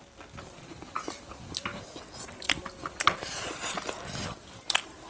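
Two people eating noodles with chopsticks: chewing and slurping, with many scattered sharp clicks and smacks.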